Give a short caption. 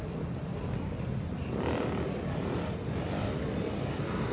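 Motorbike and dirt-bike engines running and revving among slow car traffic, heard from inside a car.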